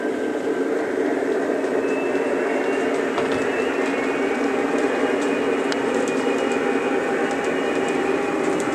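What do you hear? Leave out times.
Three-rail O gauge model train, two BNSF diesel locomotives pulling intermodal cars, running steadily: a hum of locomotive engine sound mixed with wheels rolling on the rails.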